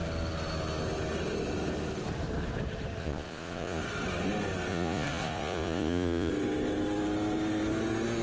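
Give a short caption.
Two-stroke 50cc moped engines running at road speed.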